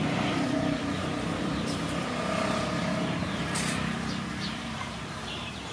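A steady low engine hum, like a motor vehicle running, easing off slightly in the second half.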